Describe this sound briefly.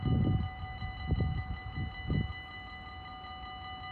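Dutch level-crossing warning bell ringing steadily and rapidly throughout.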